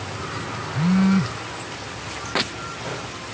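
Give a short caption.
Oil sizzling steadily as vadas deep-fry in a kadai.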